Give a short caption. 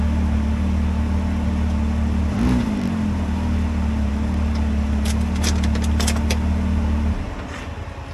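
Can-Am X3 side-by-side's turbocharged three-cylinder engine running as it drives the trail.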